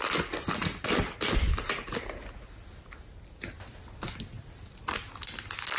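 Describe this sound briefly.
Soft foam clay being pulled apart and pressed by hand, giving small sticky clicks and crackles, with two longer stretches of dense crinkling.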